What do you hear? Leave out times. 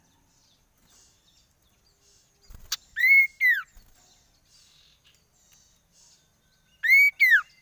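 Common iora (cipoh) calling.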